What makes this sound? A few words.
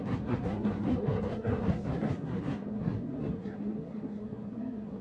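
dog digging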